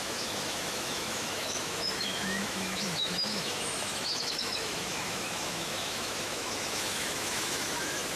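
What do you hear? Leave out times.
Scattered short bird chirps and calls over a soft, steady outdoor hiss.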